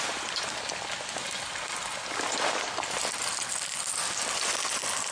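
Halved potatoes sizzling in hot oil in a cast-iron Dutch oven: a steady hiss with scattered pops, getting louder about two and a half seconds in.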